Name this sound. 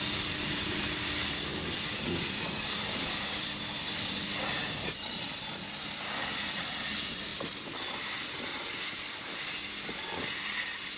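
railcar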